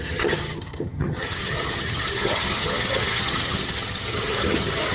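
Dry-roasted, skinned urad dal (white lentils) pouring from a steel bowl into a steel tin of dried rice: a steady hiss of dry grains sliding and falling. The pour starts about a second in, after a couple of light knocks.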